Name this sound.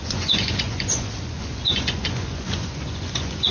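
bird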